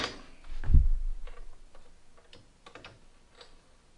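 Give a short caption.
Irregular clicks and taps of hand tools and metal parts being handled while fitting a motorcycle's rear shock bolt.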